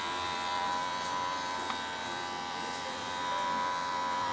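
Electric pet hair clippers running with a steady buzzing hum; the pitch dips slightly near the end.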